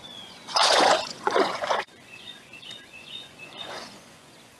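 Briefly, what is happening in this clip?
Splash of a released largemouth bass dropped back into the water beside a kayak.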